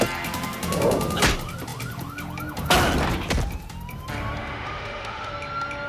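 A siren wailing on the film soundtrack. Its pitch rises slowly, breaks into a quick warbling yelp, then rises again. Two sharp hits cut across it, about a second in and about two and a half seconds in.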